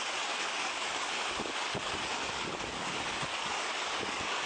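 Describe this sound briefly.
Shallow river rapids rushing over rocks: a steady, even rush of white water.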